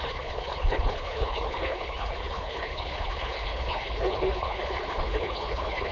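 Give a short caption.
Small river flowing over shallows: a steady rippling and trickling of water.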